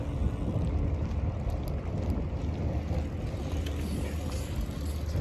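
Wind rumbling steadily across the microphone of a moving bicycle.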